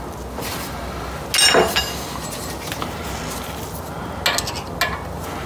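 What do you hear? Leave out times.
Metal tools clinking and ringing as they are handled.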